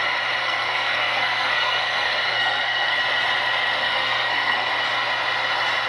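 HO scale model train running: the steady diesel engine sound of a sound-equipped model locomotive over the rolling of the train on the track, with no change in pitch or level.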